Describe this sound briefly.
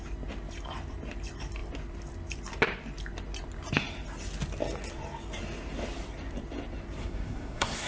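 Teeth biting and crunching frozen ice, in sharp separate crunches over a steady electrical hum.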